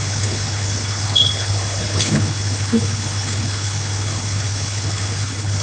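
Hot oil sizzling steadily around battered snake gourd rings deep-frying in a pan, with a couple of light metal clinks from tongs and a wire-mesh strainer, one about a second in and another about a second later.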